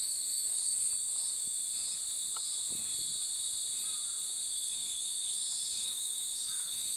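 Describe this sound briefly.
A dense chorus of cicadas singing in the trees: a loud, steady, shrill buzz that never lets up.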